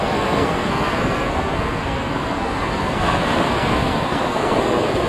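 Rough surf washing and breaking against a concrete jetty, a steady churning noise, with wind buffeting the microphone.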